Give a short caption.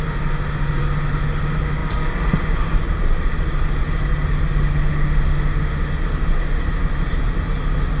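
Historic Basel tram running: a steady low rumble with a motor hum whose pitch shifts slightly up and down.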